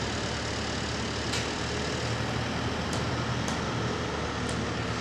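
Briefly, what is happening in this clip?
A heavy equipment engine idling steadily.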